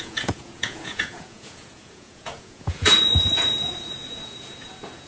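Knife and fork clicking lightly against a ceramic plate as grilled chicken is cut. About two and a half seconds in comes a sharper clink that rings on as a high, clear tone, fading over about two seconds.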